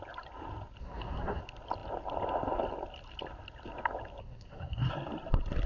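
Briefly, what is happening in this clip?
Muffled underwater water noise picked up by a submerged camera: irregular swishing pulses of moving water.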